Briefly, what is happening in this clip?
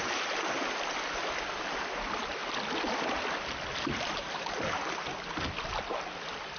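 Fast, shallow river rapids rushing around a plastic sit-on-top kayak.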